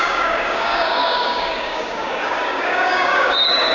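Indistinct shouting and voices from coaches and spectators in a large sports hall during a standing wrestling exchange, with a high, steady whistle blast starting near the end.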